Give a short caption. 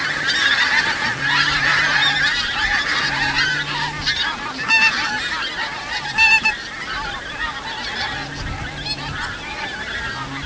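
A large flock of pink-footed geese calling in flight overhead.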